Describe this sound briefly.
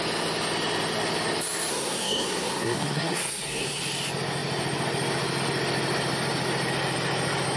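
MLW MX-627 diesel locomotive engine running with a steady low drone as it moves off.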